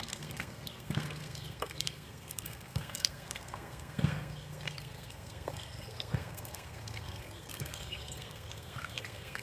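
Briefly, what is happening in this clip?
Ducklings paddling and dabbling in a shallow tub of water: scattered small splashes and bill taps, with occasional faint peeping, over a steady low hum.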